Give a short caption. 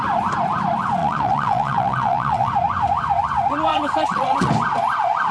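Ambulance siren in a fast yelp.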